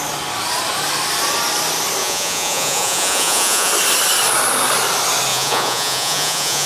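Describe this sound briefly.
Electric RC touring cars with 13.5T brushless motors racing on a track: a high motor whine that repeatedly rises in pitch as the cars accelerate and drops away as they brake for corners, over steady tyre hiss.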